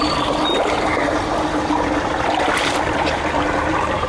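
Water trickling steadily out of a culvert pipe into a shallow pool, with a few faint ticks.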